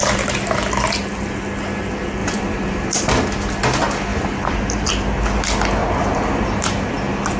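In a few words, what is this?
pouring water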